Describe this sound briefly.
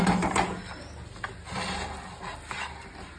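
A cooking utensil knocking and scraping against a pan while a thick potato-and-vegetable mixture is stirred.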